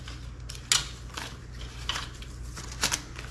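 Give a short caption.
Paper banknotes and clear plastic binder envelopes being handled: scattered rustling and crinkling with sharp little clicks over a steady low hum.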